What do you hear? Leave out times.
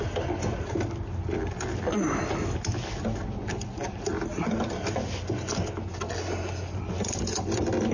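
Hands working a riding mower's slipped drive belt back onto its pulley: scattered light clicks and scrapes of the belt and metal parts.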